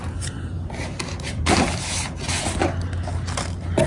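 Tackle packaging handled by hand: irregular bursts of rustling and crinkling, loudest about two seconds in, with a sharp click near the end.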